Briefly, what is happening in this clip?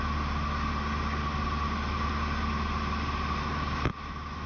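Cessna 152's four-cylinder Lycoming engine and propeller running steadily in cruise, heard as a loud cabin drone.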